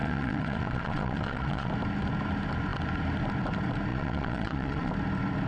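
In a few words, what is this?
motorcycle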